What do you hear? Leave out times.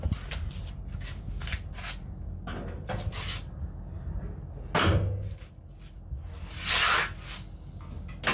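Metal knocks and clunks from a VW Beetle's front bumper bar as it is worked free and lifted off.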